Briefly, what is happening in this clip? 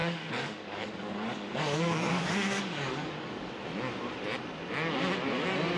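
Single-cylinder two-stroke motocross engines, among them a 1998 Yamaha YZ250, revving hard and dropping back as the throttle is opened and shut over jumps and corners, the pitch rising and falling again and again.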